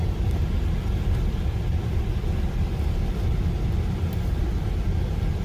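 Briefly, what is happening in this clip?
Steady low rumble of an electric car's tyres rolling slowly over an unpaved lane, heard inside the cabin, with a few faint ticks.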